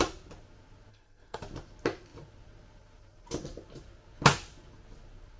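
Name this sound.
RC transmitter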